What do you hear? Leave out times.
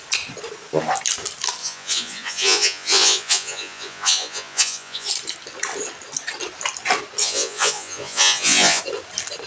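Close-up chewing and wet mouth smacks of someone eating chicken and white rice by hand, a steady run of irregular clicks with a few louder smacks.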